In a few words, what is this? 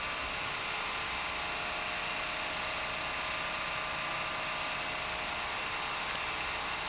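hum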